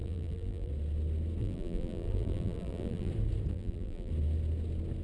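In-cabin sound of a Renaultsport Mégane Cup's turbocharged four-cylinder engine running along a wet track, a low drone with tyre and road-spray noise; the engine note changes about one and a half seconds in and again around three and a half seconds in.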